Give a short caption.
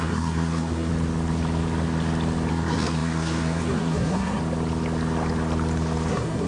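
Boat engine running at a steady, unchanging pitch over a haze of water and wind noise, with a few faint knocks.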